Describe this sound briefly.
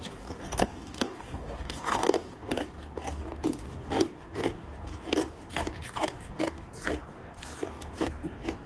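A large block of hard, clear ice being bitten and crunched between the teeth.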